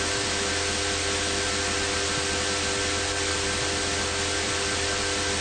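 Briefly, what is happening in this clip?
Steady electrical hum with a constant hiss over it and a few thin steady tones above, unchanging throughout.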